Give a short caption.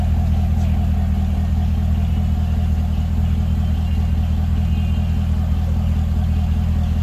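Ferrari FF's V12 idling steadily.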